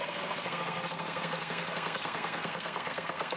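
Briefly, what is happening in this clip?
Old Petter stationary diesel engine running steadily with a rapid, even firing beat while driving a well pump.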